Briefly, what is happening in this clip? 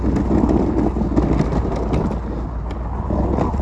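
1999 Chevy Suburban's engine running under load while its straight plow blade pushes and scrapes through fresh snow, a rough, steady scraping rumble.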